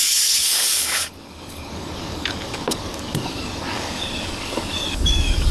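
A loud, steady hiss that cuts off suddenly about a second in. Then a few soft sharp clicks and faint high chirps.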